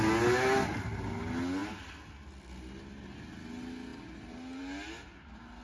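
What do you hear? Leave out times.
Polaris XCR 600 snowmobile's two-stroke triple engine revving up and down as the sled rides.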